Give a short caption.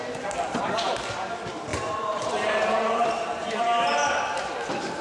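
A handball bouncing on a sports-hall floor, with short knocks, and players calling out over it.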